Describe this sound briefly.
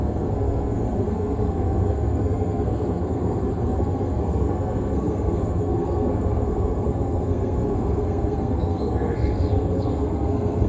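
JR East 189 series electric train standing at a platform, its onboard equipment giving a steady low hum with a few held tones.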